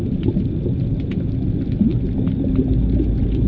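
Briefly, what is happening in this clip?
Underwater reef ambience: a steady low rumble of water with scattered faint clicks and crackles.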